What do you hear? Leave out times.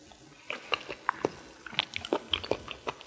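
Close-miked eating sounds: wet mouth clicks and chewing while eating rice porridge.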